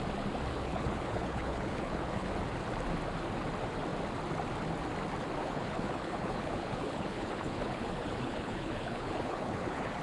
stolzembourg, camping place, our
On a camping place at the river our.
The water flows over a low, long stone line that has been build by children here and functions like a small dam.
Stolzembourg, Camping Platz, Our
Auf einem Campingplatz am Fluss Our. Das Wasser fließt über eine flache lange Steinmauer, die von Kindern hier gebaut wurde und wie ein kleiner Damm funktioniert.
Stolzembourg, terrain de camping, Our
Sur un terrain de camping près de la rivière Our.
L’eau coule par-dessus une longue rangée de pierres que des enfants ont posées et qui fait comme un petit barrage.
Luxembourg